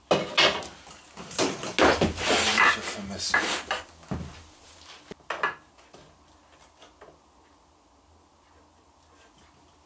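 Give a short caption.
Wooden pieces and hand tools being handled on the saw table and workbench.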